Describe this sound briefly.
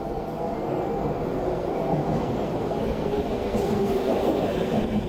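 Electric subway commuter train running into an underground platform.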